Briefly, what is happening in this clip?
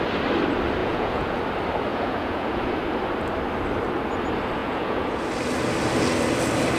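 Boeing 777 GE90 jet engines.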